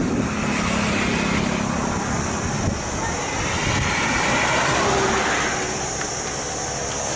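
Road traffic going by: a steady rush of passing vehicles, with one swelling to its loudest about halfway through and then fading.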